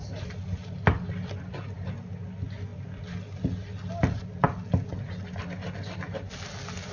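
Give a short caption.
A wooden spatula stirs and chops an egg into onion-tomato masala, scraping and knocking against a nonstick frying pan. The food sizzles in the pan.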